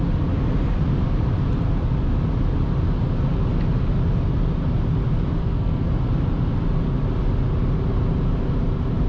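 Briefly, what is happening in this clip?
Steady cabin drone of a BMW X5 E70 3.0d, a straight-six diesel, cruising at about 180 km/h: wind and tyre noise over a low, even engine hum.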